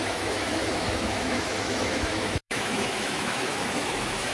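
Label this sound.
running water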